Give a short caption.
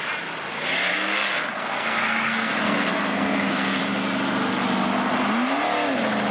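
Mega truck engine racing over a mud course, revving so its note climbs and falls several times, with two longer stretches held at steady high revs.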